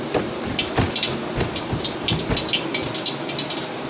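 Soft knocks of hands pressing and flattening pizza dough on a stainless steel table over a steady rushing hiss. Near the end a fork starts pricking the flattened dough, a quick run of sharp taps against the steel.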